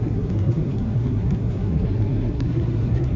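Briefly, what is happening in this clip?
Steady engine and airflow noise heard inside the cabin of a Boeing 777-200 with GE90 engines as it climbs out after take-off.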